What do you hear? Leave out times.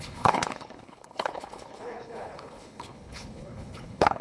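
One-wall paddleball being hit: a series of sharp cracks at irregular intervals as the ball comes off solid paddles and the concrete wall, with short bits of players' voices between the hits.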